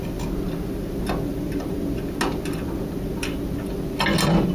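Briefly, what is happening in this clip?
Light, irregular metal clicks and taps of washers and nuts being fitted by hand onto a U-bolt holding a radio enclosure against its mounting bracket.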